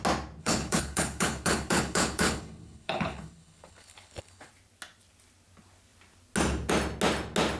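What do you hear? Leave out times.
Stitching chisel (pricking iron) being hammered through leather to punch stitch holes.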